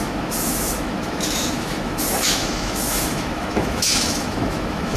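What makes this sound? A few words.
spray paint can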